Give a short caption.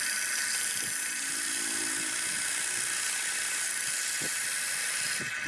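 Electric wood lathe running with a wooden disc spinning on it: a steady high whine, with the hiss of sandpaper pressed against the spinning wood.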